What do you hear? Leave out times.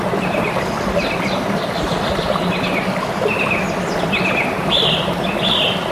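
Shallow rocky stream running over small ledges and cascades in a steady wash of water. Small birds chirp over it.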